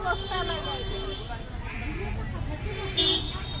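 Steady roadside traffic rumble, with a vehicle horn tooting about three seconds in. A man says a word near the start.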